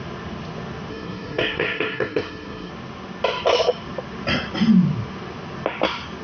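Kitchen handling noises over the steady hiss of a cooker-hood extractor fan: a quick run of five sharp taps, a few knocks, and near the end two clicks as a glass of rice is set down on the stone countertop.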